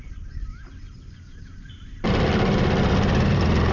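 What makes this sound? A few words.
outboard motor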